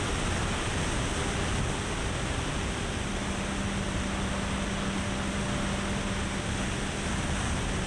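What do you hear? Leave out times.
Irvine 53 two-stroke glow engine of a Hangar 9 Pulse XT 40 model aeroplane droning in flight, heard from a wing-mounted camera under heavy wind rush.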